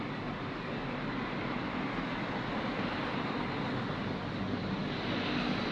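Steady, noisy road traffic passing under a highway overpass, a constant wash of vehicle noise with no single event standing out.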